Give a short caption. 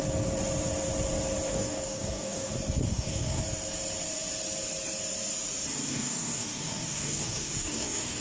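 Electric grain augers (screw conveyors) running while unloading a grain silo: a steady hiss of grain moving.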